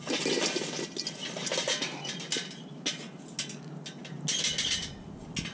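Hot charcoal poured from a metal chimney starter into a Weber Smokey Joe's bowl: a run of rattling, clattering tumbles as the coals slide out and drop onto the charcoal grate. The noise comes in several bursts as the chimney is shaken empty.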